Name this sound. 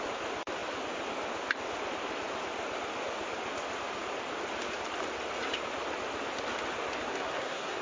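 stream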